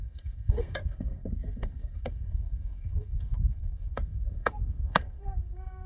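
A series of sharp knocks and clinks of hard objects being handled, spaced irregularly about half a second to a second apart, over a low steady rumble. Near the end comes a short held call, about a second long.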